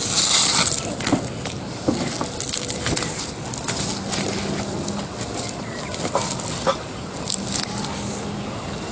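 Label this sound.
peeling food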